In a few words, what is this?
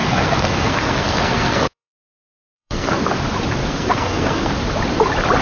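creek water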